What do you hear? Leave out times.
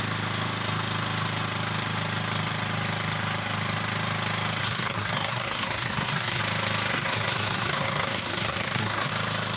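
A small boat's motor running steadily under way, a continuous low chugging engine note.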